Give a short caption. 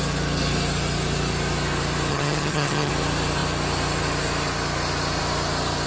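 Hud-Son Oscar 336 portable band sawmill running steadily: its engine drones at an even pitch while the band blade saws along a log.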